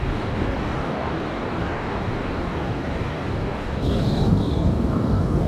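Steady hiss of wind and rain in the open air. About four seconds in it turns louder and rougher, with faint high chirps over it.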